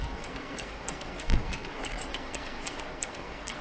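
Light clicks from a computer keyboard, about three to four a second, with two louder dull thumps at the start and about one and a half seconds in.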